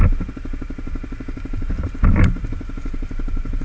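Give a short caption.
Honda CRF250L's single-cylinder four-stroke engine running steadily as the dual-sport bike rides along a dirt trail, with several sharp knocks as the bike jolts over bumps.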